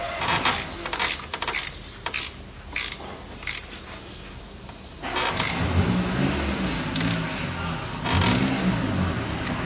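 A ratchet clicking in short strokes as the transfer case fill plug is tightened. From about five seconds in, a louder low droning hum with a wavering pitch takes over.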